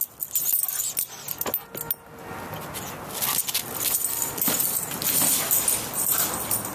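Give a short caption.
Welsh terrier puppy whimpering during a game of fetch.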